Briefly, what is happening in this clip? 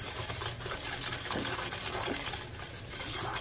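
Wire whisk beating eggs and sugar in a glass bowl: a rapid, steady patter of the wires clicking against the glass.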